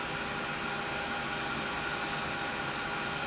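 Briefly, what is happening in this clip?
Ranger embossing heat tool running steadily, a continuous blowing whir with a faint steady hum, as its hot air melts embossing powder.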